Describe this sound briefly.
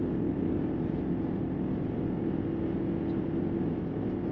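Steady engine and road noise inside the cab of a Ford-based camper van driving at an even speed: a constant low drone that does not change.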